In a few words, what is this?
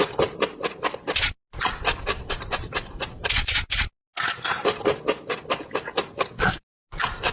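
eating crunch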